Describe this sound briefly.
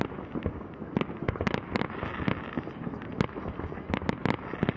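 Fireworks going off without a break: a dense mix of bangs, pops and crackles overlapping one another.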